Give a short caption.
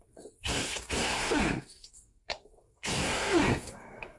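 Impact wrench with an 8 mm socket hammering in four short bursts, each ending in a falling whine as the tool spins down, while it loosens the bolts of a motorcycle crankcase. Small clicks and clatter of the tool on the case come between the bursts.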